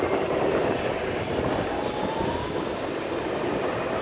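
Electric skateboard rolling on asphalt: a steady rumble of the wheels on the road surface, with a faint whine that rises in pitch about halfway through.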